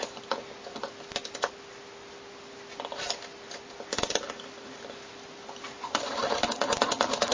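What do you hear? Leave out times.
Fine-grit whetstone on the guide rod of a fixed-angle knife sharpener rubbing back and forth along a knife edge in quick, regular strokes, polishing the edge.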